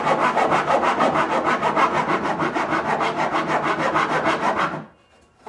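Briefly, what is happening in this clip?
Saw cutting through a painted wooden cabinet foot, trimming it along a scribe line so the cabinet sits to the floor.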